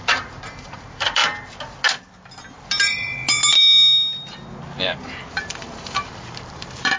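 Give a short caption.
Steel pry bar and brake hardware clanking and clinking as a drum-brake shoe and its return springs are levered off an air-brake S-cam assembly. The knocks come one at a time.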